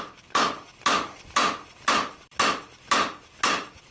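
Hand hammer striking a red-hot steel bar held on an anvil, forging its tapered end. Steady blows about two a second, nine in all, each with a short metallic ring that dies away.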